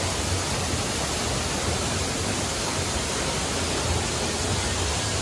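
Waterfall rushing: a steady, unbroken noise with no change in level.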